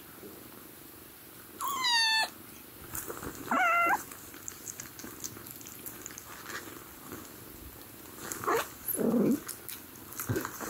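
A nursing Oriental cat and her kittens: faint steady purring under two short, high mews about two and four seconds in, the first falling in pitch. Later a brief low cry and a few small clicks.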